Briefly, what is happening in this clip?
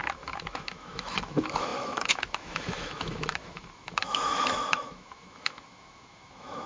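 A run of irregular rustling and scraping noises mixed with sharp clicks.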